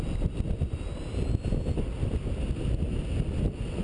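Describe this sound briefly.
Airstream buffeting the microphone in paraglider flight.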